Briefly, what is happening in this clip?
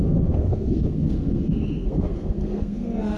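Wind buffeting the microphone.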